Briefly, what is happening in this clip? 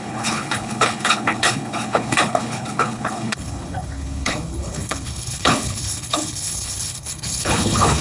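Wooden spatula stirring and scraping paneer stuffing in a frying pan on a gas stove, with scattered taps against the pan and a light sizzle.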